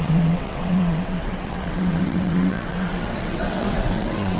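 City street traffic: motor vehicle engines running with a steady low hum over road noise.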